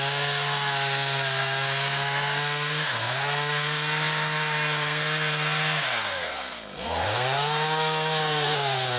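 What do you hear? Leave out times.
Two-stroke chainsaw running at high revs while cutting into the trunk of a large tree, its pitch sagging and recovering over and over as the chain loads in the wood.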